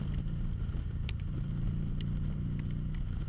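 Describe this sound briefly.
A 2013 Harley-Davidson V-Rod Muscle's liquid-cooled Revolution V-twin running under way. The engine note eases off and picks up again several times, with scattered light ticks over it.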